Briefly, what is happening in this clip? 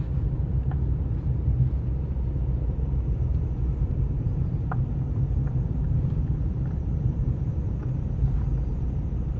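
Car cabin noise while driving: a steady low rumble of engine and road, with a few faint clicks.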